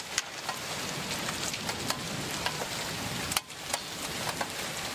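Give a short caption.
Heavy rain pouring down steadily, with many sharp taps of drops striking close by, growing slightly heavier over the span.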